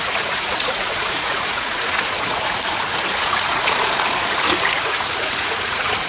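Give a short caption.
River water rushing steadily over rocks, with a high, even insect drone above it and a few sharp crackles from a wood campfire.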